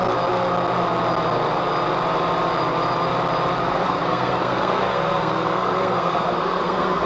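DJI Phantom quadcopter's electric motors and propellers running in flight, heard from the camera carried on the drone: a steady buzzing hum of several pitches at once over a hiss of rushing air.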